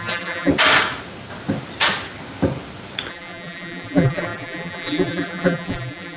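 A person's sharp, hissing breaths with soft knocks and rustles from moving arms and clothing. The loudest breath comes about a second in, another at two seconds, with smaller knocks scattered after.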